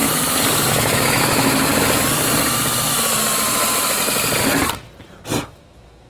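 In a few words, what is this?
power drill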